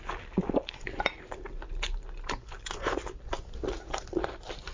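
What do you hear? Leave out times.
Close-miked eating: biting and chewing meat off a bone, with irregular crunching and wet mouth clicks throughout.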